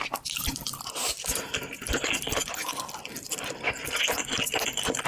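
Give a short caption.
Close-miked eating of spicy instant noodles with cheese and corn: noodles slurped and chewed, with wet mouth sounds and crunchy bites.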